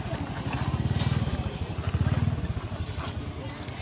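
Motorcycle engine running nearby, a low pulsing rumble that swells twice and then eases off.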